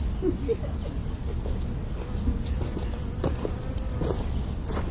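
Crickets chirping faintly: a high, thin trill that comes in broken stretches, with a few faint ticks or rustles in the second half.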